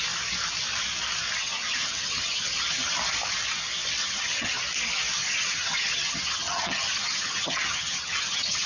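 Steady rain falling on forest foliage, an even hiss with a few short sharp clicks in the second half.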